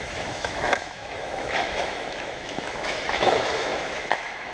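Ice hockey skate blades scraping and gliding on the ice, with a few sharp knocks in between.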